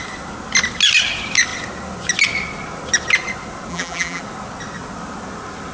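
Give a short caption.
Birds calling.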